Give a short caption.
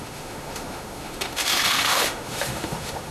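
Dry undergrowth rustling and crackling.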